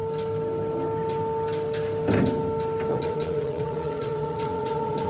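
A steady, high-pitched tone at several fixed pitches, with faint regular ticks about twice a second and one brief louder knock about two seconds in.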